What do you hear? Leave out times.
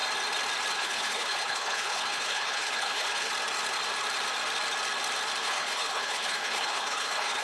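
A few light clicks as the index pin is set and locked.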